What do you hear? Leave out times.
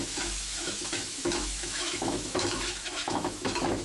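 Chopped onions sizzling in hot oil in a wok, a flat metal spatula scraping and stirring them in two long bouts.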